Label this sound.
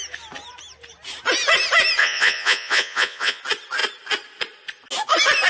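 laughter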